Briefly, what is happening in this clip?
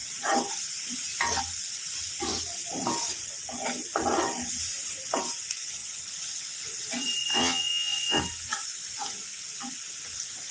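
Chopped onion, green chilli and spices frying in oil in a stainless steel pan, with a steady high sizzle.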